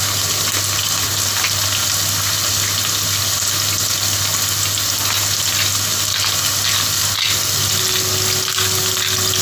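Minced meat, onion and tomato-pepper paste sizzling steadily in a stainless steel pot as the paste is fried, with scattered short crackles.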